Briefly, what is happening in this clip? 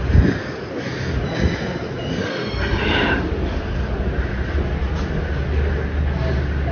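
Railway station platform ambience.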